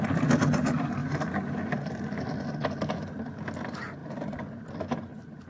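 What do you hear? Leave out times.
Wooden soapbox cart rolling on small wheels over asphalt.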